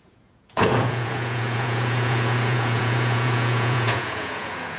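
Metal lathe spindle switched on under a second in, its electric motor and gearing running with a steady hum for about three seconds; a click about four seconds in as it is switched off, and the spindle coasts down with the hum fading away.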